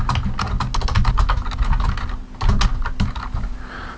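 Typing on a computer keyboard: a quick run of key clicks with a brief pause a little past the middle.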